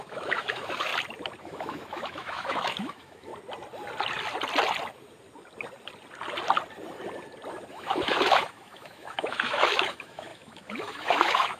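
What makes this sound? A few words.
wading footsteps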